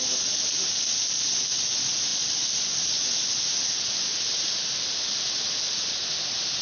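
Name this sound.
rain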